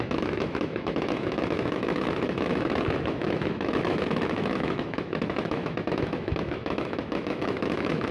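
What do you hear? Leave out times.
Fireworks display: a dense, continuous barrage of bangs and crackling.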